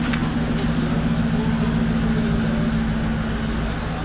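Steady low hum of a vehicle engine idling, two even low tones over a rumble.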